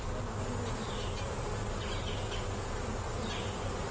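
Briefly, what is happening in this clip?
Honeybees buzzing around an open nuc hive during inspection, a steady hum.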